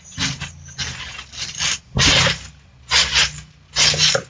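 A person's body thudding onto a trampoline mat about two seconds in, among several short scuffing, rustling noises of movement on the mat.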